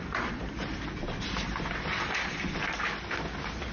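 Paper rustling and a few sharp clicks and knocks on a table, picked up by desk microphones over a steady low room hum.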